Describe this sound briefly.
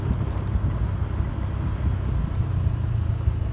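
Motorcycle running steadily while being ridden along a road, heard from on board as a constant low rumble with road and wind noise.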